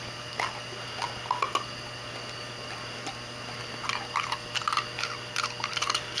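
A dog crunching and chewing an ice cube: a few sharp crunches in the first two seconds, then a quick run of crunches through the last three seconds.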